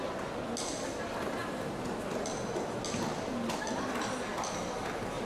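Many voices in a large hall, a steady crowd murmur with calls and shouts, and short high squeaks breaking through several times.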